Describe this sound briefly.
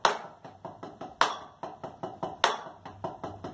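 Wooden drumsticks on a rubber practice pad playing a slow double paradiddle exercise with sextuplet (sextina) groups at 50 BPM. Accented strokes stand out about every beat against soft taps, with a metronome clicking.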